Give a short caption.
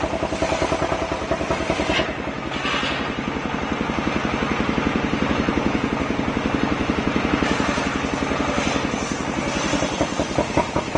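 Engine-driven circular sawmill running steadily, its blade ripping lengthwise through a waru (sea hibiscus) log.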